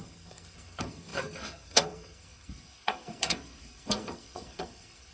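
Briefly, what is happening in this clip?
Footsteps crunching on gravel and stones, a dozen or so sharp irregular steps and knocks, over a low steady rumble.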